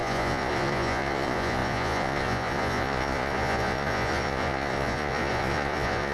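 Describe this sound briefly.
Mahindra 475 tractor's diesel engine running steadily at a constant speed while the tractor moves slowly, heard close to the engine.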